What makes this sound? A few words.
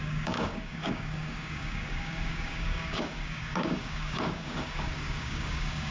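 kayak hull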